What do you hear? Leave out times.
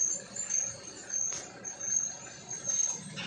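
Diesel lorry engine running while the truck drives, heard from inside the cab, with a few light knocks.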